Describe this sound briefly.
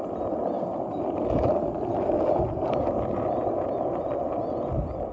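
Walmart skateboard with plastic trucks and new bearings rolling down an asphalt path: a steady rolling rumble of the wheels on the rough pavement, with a few low thumps along the way.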